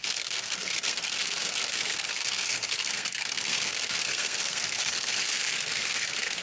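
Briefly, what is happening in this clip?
Hail mixed with rain drumming on a car's roof, bonnet and windscreen, heard from inside the cabin: a loud, steady, dense clatter of ice pellets.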